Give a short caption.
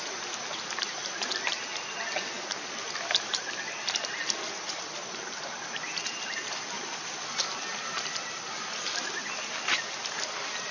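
Forest ambience: a steady high-pitched insect drone, with faint short chirps and soft scattered rustles and clicks in the leaf litter.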